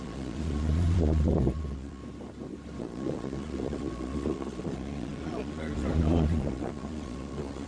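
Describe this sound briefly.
A ferry's engine droning low and steady.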